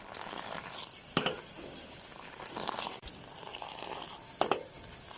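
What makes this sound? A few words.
ladle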